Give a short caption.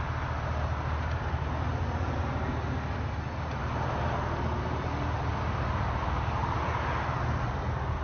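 2020 Chevrolet Silverado 1500 pickup idling just after start-up, heard from outside at the front of the truck: a steady low engine hum with a broad airy rush of fan and outdoor noise over it.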